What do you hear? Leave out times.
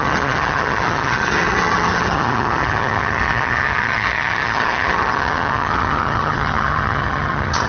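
A motor vehicle going by on the road.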